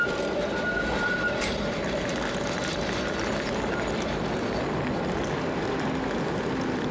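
A Gothenburg M32 low-floor tram passing close by, its wheels and running gear giving a steady high whine over the rolling noise that fades out about one and a half seconds in. A city bus then drives across the junction, its engine a low steady hum under the general traffic noise.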